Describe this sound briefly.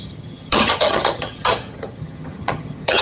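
Steel open-ended spanner clinking against a lock nut and the metal cable bracket as the OPC cable's front nut is tightened, in irregular bursts of sharp metallic clicks with short quiet gaps between.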